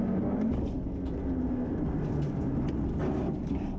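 Ford Ka RC5 rally car's engine heard from inside the cockpit at speed on a gravel stage. Its pitch drops about half a second in as the driver comes off the throttle, and gravel clatters against the underside of the car.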